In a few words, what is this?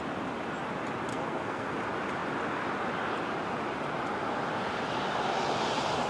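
ambient noise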